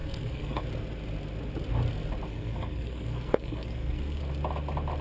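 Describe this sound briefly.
Four-wheel-drive engine running at low revs while the vehicle crawls over a rocky dirt track.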